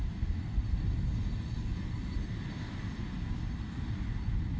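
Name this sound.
jet engine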